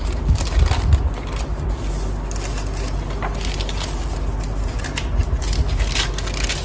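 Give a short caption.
Pages of a handmade paper junk journal turned and smoothed by hand: soft irregular rustling of paper and kraft paper-bag pages, with a few sharper flicks.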